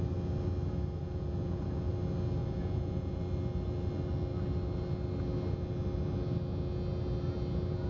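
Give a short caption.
Cabin noise of an Embraer 190 airliner climbing after takeoff: a steady low rumble from its General Electric CF34-10E turbofan engines and the rushing air, with a steady droning hum over it.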